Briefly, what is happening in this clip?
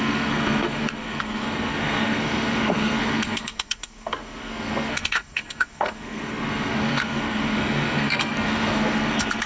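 Metal clinks and knocks as an antique hand-cranked grinder's gear housing is taken apart by hand.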